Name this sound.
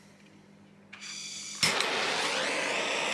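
gas torch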